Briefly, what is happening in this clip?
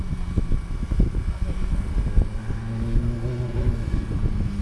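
Ferrari F430's V8 engine revving up and down as the car is driven hard through an autocross course, its pitch rising and falling with each burst of throttle and lift.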